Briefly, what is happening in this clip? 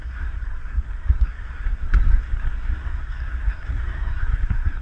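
Wind buffeting the microphone, a loud uneven low rumble, with scattered knocks and rattles throughout.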